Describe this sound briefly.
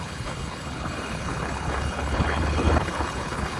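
Wind buffeting the microphone and road noise from a moving motorcycle.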